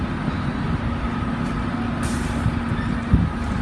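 London buses idling with a steady low engine hum, with two short bursts of pneumatic air hiss, about two-thirds of the way through and again at the end, and a single knock in between.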